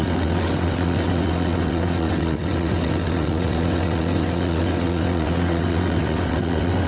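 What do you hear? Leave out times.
Small motorcycle engine running steadily under way, with an even, unchanging note.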